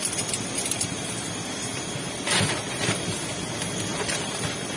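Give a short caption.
Crinkling and crackling of a plastic snack wrapper being handled and torn open by hand. A few separate clicks first.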